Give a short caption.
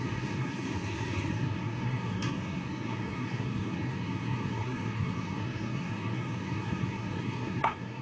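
Gas stove burner running steadily under a wok of simmering milky sauce, an even rushing noise with a few light clicks.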